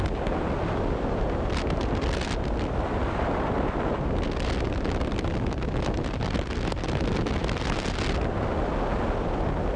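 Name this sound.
wind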